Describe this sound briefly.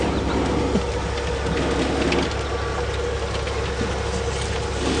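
Safari vehicle's engine idling with a steady low hum, with a few faint rustles.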